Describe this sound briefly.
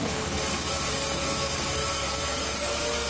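Clamshell pipe-cutting and beveling machine cutting a 52-inch steel pile, its hose-fed air motor giving a steady loud hiss with a faint steady whine.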